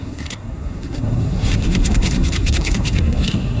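Henry Axe .410 lever-action shotgun's lever and action being worked by hand: a quick run of metallic clicks and clacks. The action is being cycled again after it was not worked hard enough to feed a shell.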